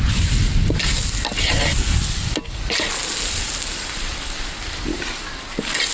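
A metal ladle stirs and scrapes noodles in a large aluminium pot over a wood fire, with frying and sizzling over a low rumble. The ladle clinks sharply against the pot several times.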